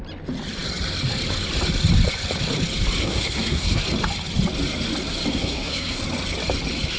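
Mercury outboard motor running at low trolling speed, with a steady hiss over it; the sound cuts off sharply near the end.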